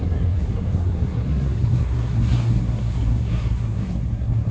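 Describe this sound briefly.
Steady low rumble of a vessel's engine running.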